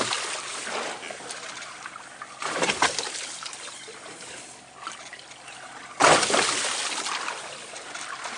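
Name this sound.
waves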